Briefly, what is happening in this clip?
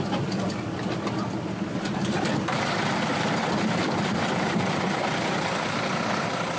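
Diesel engines of an excavator and small dump trucks running steadily, with scattered knocks and clatter as the excavator works.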